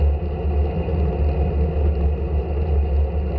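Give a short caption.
Wind buffeting the microphone of a camera on a road bike's handlebars while riding at speed: a loud, steady low rumble, with tyre noise from the asphalt.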